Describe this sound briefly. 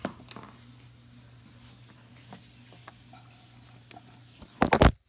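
Handling noise from a phone being moved and covered.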